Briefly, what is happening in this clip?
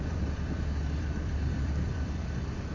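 Steady low drone of a vehicle heard from inside its cabin.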